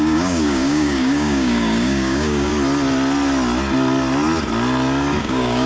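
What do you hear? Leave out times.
Beta RR 250 Racing two-stroke engine, fitted with an S3 high-compression cylinder head, revving up and down under load as the bike is ridden on a dirt trail, its pitch rising and falling constantly.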